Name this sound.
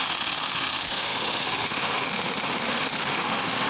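impact wrench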